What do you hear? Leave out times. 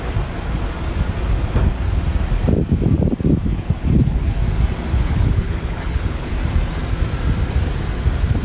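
City street traffic.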